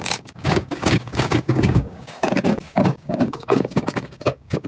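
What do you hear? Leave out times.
Hands handling clear plastic food storage boxes and the food going into them: many light clicks, taps and knocks of eggs, plastic lids and containers being set down and moved.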